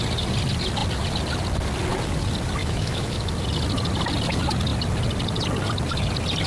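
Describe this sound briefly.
Outdoor ambience.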